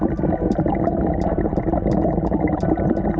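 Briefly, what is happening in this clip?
Muffled, low gurgling water as heard by a camera submerged in a fish tub.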